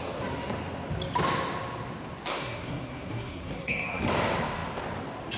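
Badminton rally: a few sharp racket-on-shuttlecock hits, each ringing on in a large hall, with short squeaks of court shoes on the floor near the end.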